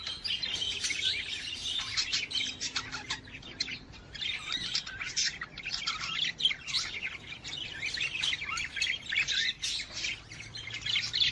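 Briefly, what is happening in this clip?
Several budgerigars chattering and warbling without a break, a dense stream of quick chirps and clicks.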